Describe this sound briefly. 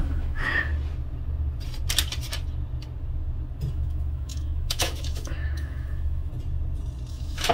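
Kitchen tongs clicking and tapping as breaded onion rings are picked up and set into an air fryer basket: a handful of scattered short clicks.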